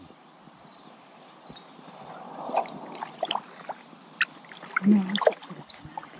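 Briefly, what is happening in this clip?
Kayak paddle in the water.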